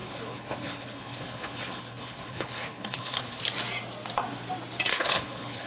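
Kitchen utensils and dishes clinking and knocking now and then, with a cluster of sharp clinks, the loudest, about five seconds in, over a steady low hum.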